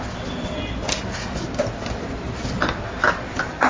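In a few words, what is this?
bowl handling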